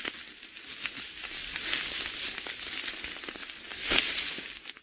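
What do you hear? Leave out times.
Rustling, crackling noise dense with small irregular clicks.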